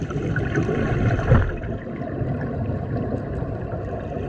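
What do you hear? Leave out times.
Underwater sound of a scuba diver breathing through a regulator.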